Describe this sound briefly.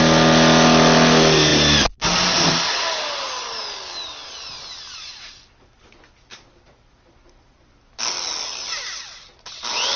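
Power drill boring 3/8-inch holes through a plastic kayak hull for well nuts.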